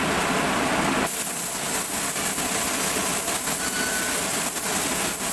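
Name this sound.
air hiss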